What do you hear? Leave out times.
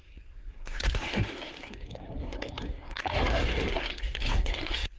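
Muddy water splashing and sloshing right against a body-worn action camera as a person moves through a water obstacle, with the camera dipping into the water.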